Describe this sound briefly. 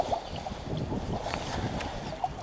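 Kayak paddle strokes: the blades dip and pull through calm water several times, with splashing and dripping and a few light knocks.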